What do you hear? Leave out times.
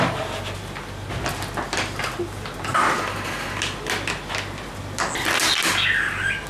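Hands squishing and crumbling a moist mixture in a plastic bowl, with irregular rustles and crinkles from a packet wrapper.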